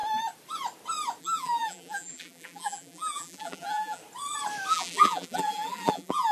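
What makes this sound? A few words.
puppy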